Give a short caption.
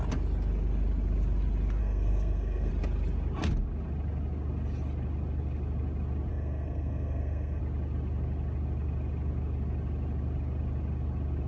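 Car engine idling while the car stands still, heard from inside: a steady low hum.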